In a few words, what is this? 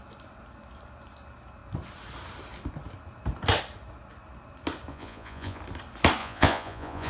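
package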